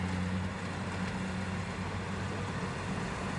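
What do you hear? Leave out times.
Kubota DC70Plus rice combine harvester's diesel engine running steadily under load while cutting and threshing rice, a loud, even low drone.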